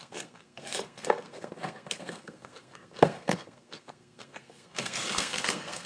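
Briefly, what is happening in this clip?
Close-miked eating: a string of sharp clicks and smacks of chewing and handling food.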